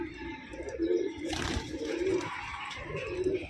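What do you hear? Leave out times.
Domestic pigeons cooing: a run of low, repeated throaty coos.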